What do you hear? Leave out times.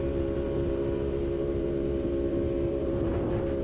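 Aprilia Tuono V4 motorcycle's V4 engine pulling steadily at road speed, heard from the rider's seat over a low wind rush.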